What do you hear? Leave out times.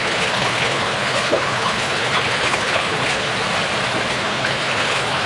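Shallow water lapping and trickling over a pebble bed: a steady wash of water noise with a few small ticks of moving stones or droplets.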